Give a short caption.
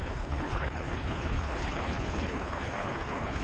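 Suzuki DR650SE's single-cylinder four-stroke engine breathing through an FMF Powerbomb header and FMF exhaust, pulling hard under way.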